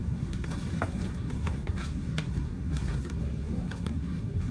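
Light clicks and rattles from the aluminium-alloy frame of a folding electric wheelchair as its backrest is folded down onto the seat, over a steady low background rumble.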